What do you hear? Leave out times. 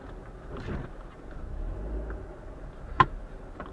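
Car driving, heard from inside the cabin: a steady low rumble of road and engine noise, with the engine note rising and falling a couple of times as the car slows and picks up speed. A few sharp clicks cut through.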